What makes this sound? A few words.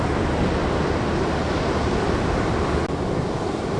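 ocean waves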